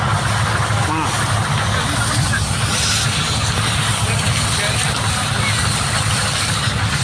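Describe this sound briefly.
A steady low engine hum, like a motor idling, with no change in pitch.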